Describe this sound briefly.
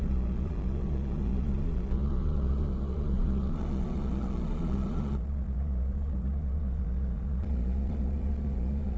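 Heavy diesel machinery engines running steadily with a deep hum.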